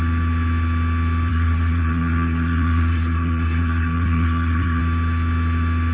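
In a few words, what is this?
airplane engine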